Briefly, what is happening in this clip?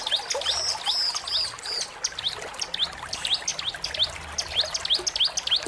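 Bar-winged prinia (ciblek) singing a fast run of sharp, high chips.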